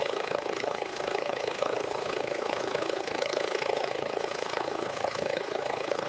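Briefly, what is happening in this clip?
Air-ambulance helicopter running steadily on the ground just after landing, its turbine whine and rotor noise holding even.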